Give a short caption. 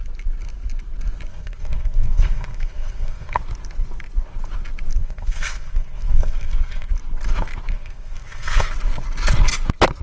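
Skis running over snow, with a steady low wind rumble on the camera's microphone. Hissing scrapes swell several times as the skis turn.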